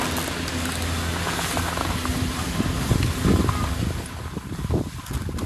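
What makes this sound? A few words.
wind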